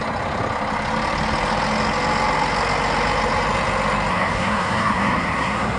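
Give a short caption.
Class VT 650 'Shuttle' diesel railcar running its diesel engines with a steady drone.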